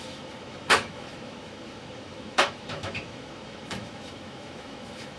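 Sharp clacks and knocks as TrueFlow airflow grids are handled and pushed into the return filter slots of the ductwork: two distinct knocks, one about a second in and one about two and a half seconds in, then a few lighter taps, over a steady background hum.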